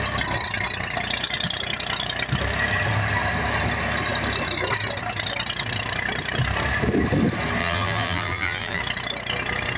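Massey Ferguson 240 tractor's three-cylinder diesel engine running steadily while driving a front-mounted wheat reaper, swelling louder for a moment about seven and a half seconds in.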